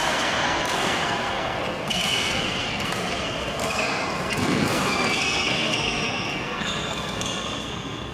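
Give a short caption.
Badminton doubles play in a large hall: repeated sharp racket strikes on the shuttlecock, short high squeaks of court shoes on the floor, and players' voices from several courts, all with hall echo.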